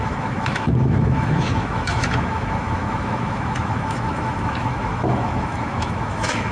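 Loudspeaker drivers being handled and set down on a table: a dull thump about half a second in and a few light clicks and knocks, over a faint steady whine.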